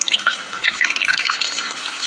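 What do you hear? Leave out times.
Nature-sound recording of running water: a trickle with many small drips and splashes.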